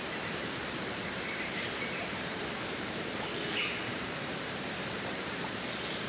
Parque da Cantareira - Núcleo do Engordador - Trilha do Macucu - iii
register of activity
19 December, ~14:00